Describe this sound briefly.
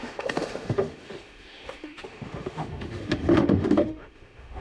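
Hooked Murray cod splashing at the water's surface beside a small boat as it is played in and netted. Irregular splashes and knocks.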